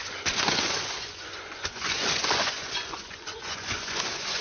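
Dry cane stalks and straw rustling and crackling in loud bursts as they are moved, with scattered snapping clicks.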